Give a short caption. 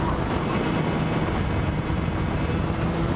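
Racing kart's two-stroke engine at full race revs, heard from onboard.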